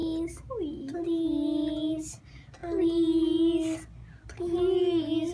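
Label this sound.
child singing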